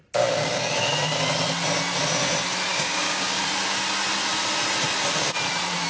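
Electric valve seat grinder running, its freshly dressed stone grinding the intake valve seat of a cast-iron Caterpillar Sixty cylinder head and cutting fast. It starts suddenly just after the start with a steady whine, its pitch dropping a little near the end.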